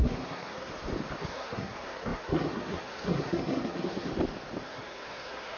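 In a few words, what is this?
wind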